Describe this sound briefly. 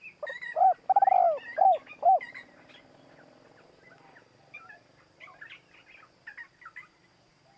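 Spotted dove giving its territorial calling coo.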